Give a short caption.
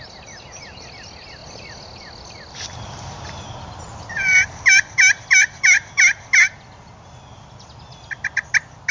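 Turkey call worked with a striker.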